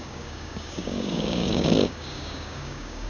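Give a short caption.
French Bulldog puppy snoring in its sleep.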